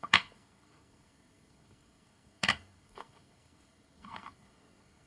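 Small metal fidget sliders and spinners being handled and set down on a wooden tabletop: a handful of sharp clicks and taps, the loudest just after the start and again near the middle, with a soft scrape about four seconds in.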